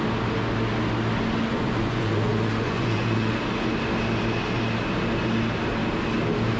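Steady noise inside an R160A subway car, with a low steady hum and a faint high whine running under it.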